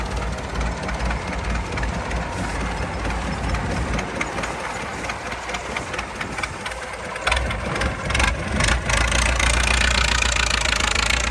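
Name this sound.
tractor engine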